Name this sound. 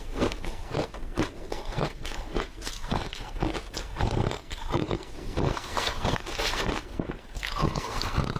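ice chewing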